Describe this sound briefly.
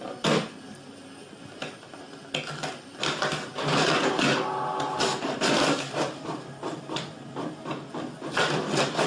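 Desktop printer working: short runs of mechanical whirring from the print head and paper feed, broken up by clicks.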